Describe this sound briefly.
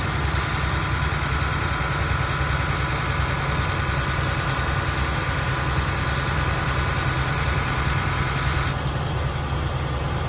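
Interior noise of a DAF SB4000 Jonckheere bus under way, heard from a passenger seat: a steady low diesel engine and drivetrain rumble.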